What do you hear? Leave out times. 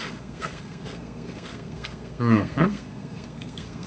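A person chewing crunchy baked cornmeal cheese-puff snack sticks, with soft, scattered crunching crackles.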